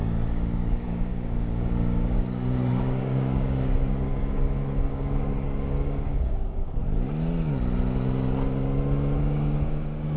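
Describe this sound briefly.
Yamaha Tracer 9 GT's 890 cc three-cylinder engine running under way with wind noise on the microphone. Its pitch rises and falls with the throttle.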